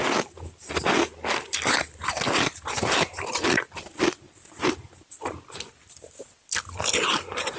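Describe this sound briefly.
Crunching and chewing of soft shaved ice in the mouth, recorded close up on an earbud microphone held near the lips: a quick, irregular run of short crunches.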